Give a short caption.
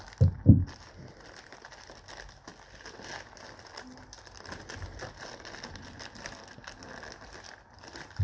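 Plastic courier mailer bag crinkling and rustling as hands pull at its packing tape and cut it open with scissors, with a few dull knocks.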